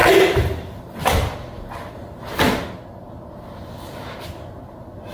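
Three sharp snaps of a karate gi with fast strikes and blocks in the closing moves of the kata Pinan Yondan, about a second apart, the first the loudest, with the thump of a bare foot stepping onto a wooden floor.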